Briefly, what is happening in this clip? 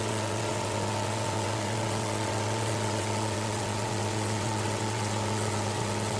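Pontoon boat's engine running at a steady speed, a constant drone that does not change in pitch.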